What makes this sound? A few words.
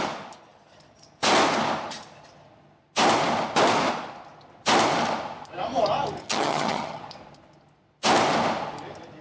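pistol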